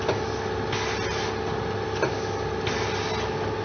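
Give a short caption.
Special Adhesive Process Machine MkIII F1 running steadily in continuous production: a constant motor hum.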